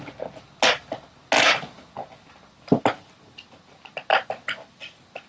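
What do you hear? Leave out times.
Opening a Lego advent calendar's packaging: a few sharp clicks and taps.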